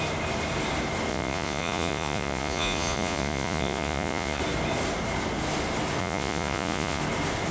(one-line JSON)
{"title": "Ln., Huacheng Rd., Xinzhuang Dist., New Taipei City - Sound from Factory", "date": "2012-02-13 14:18:00", "description": "Sound from Factory\nZoom H4n +Rode NT4", "latitude": "25.06", "longitude": "121.47", "altitude": "12", "timezone": "Asia/Taipei"}